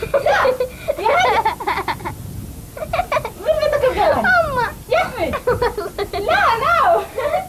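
High-pitched voices of girls or young women chattering and giggling, in words the recogniser could not make out.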